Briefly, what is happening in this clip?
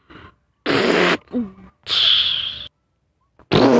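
A child making truck noises with the mouth: short spurts of voiced engine sounds with dropping pitch, hissing bursts and a run of quick clicks, broken by short gaps.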